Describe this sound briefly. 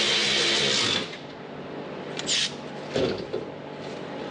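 Milwaukee cordless ratchet running in two steady bursts as it drives bolts home in a combine's sheet-metal cover panel.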